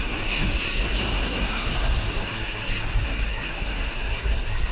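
Whitewater rapid rushing steadily around a kayak as it runs through, the river running high at about 2400 cfs.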